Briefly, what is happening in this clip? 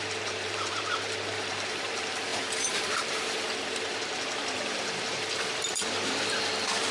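A few light metallic clicks and taps as small steel hydraulic-jack parts are handled and fitted in a bench vise, over a steady background hiss and hum.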